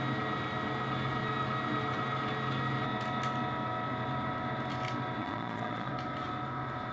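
LEM electric meat grinder running under load, its motor giving a steady hum as it grinds seasoned beef and pork. A few faint clicks sound over it.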